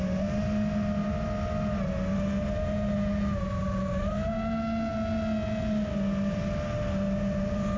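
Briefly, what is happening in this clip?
FPV quadcopter's four T-Motor F40 Pro III brushless motors and propellers whining at a fairly steady cruising throttle, the pitch wavering up and down slightly with small throttle changes. Raw motor sound picked up by the on-board camera.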